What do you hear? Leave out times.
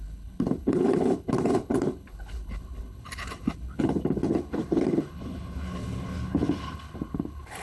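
Ceramic floor tiles being bedded into thin-set mortar with a rubber mallet.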